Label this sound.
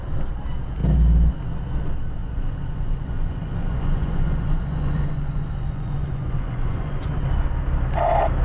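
truck engine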